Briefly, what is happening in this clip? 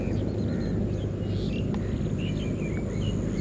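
Open-air pond-side ambience: many short bird chirps scattered throughout, over a steady low rumble and a thin, steady high-pitched whine.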